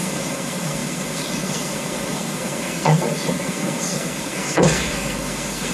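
A pint pulled on a beer hand pump: faint handling sounds, with a soft knock about two and a half seconds in and a sharper, louder knock about four and a half seconds in.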